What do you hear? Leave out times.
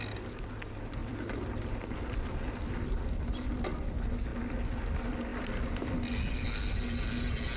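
Mountain bike riding along a dirt trail.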